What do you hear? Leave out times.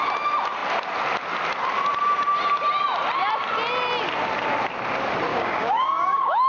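Audience cheering and applauding, with many high-pitched shouts and screams over the clapping.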